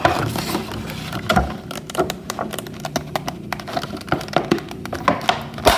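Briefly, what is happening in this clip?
Stiff clear plastic blister packaging being handled, flexed and pried apart by hand.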